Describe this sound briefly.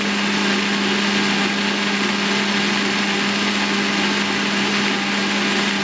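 High-powered countertop blender running, crushing ice and fresh strawberries and banana in milk.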